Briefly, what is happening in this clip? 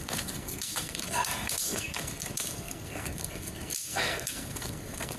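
Wood campfire crackling, with sharp irregular pops and snaps.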